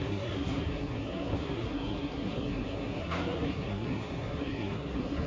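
Long metro escalator running: a steady mechanical rumble with a low hum, and a single click about three seconds in.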